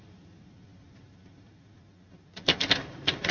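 Computer keyboard keys clicking as a word is typed: a quick run of about eight keystrokes starting nearly two and a half seconds in.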